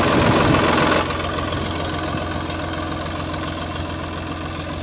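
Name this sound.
tractor engine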